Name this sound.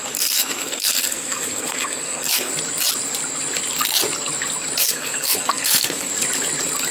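plant fibre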